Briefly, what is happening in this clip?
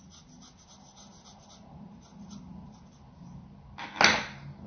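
Pencil scratching faintly on freshly carved wood in short drawing strokes.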